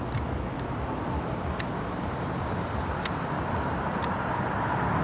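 Low, steady rumble of a passing train and road traffic at a railroad crossing, growing louder toward the end, with a few faint scattered clicks.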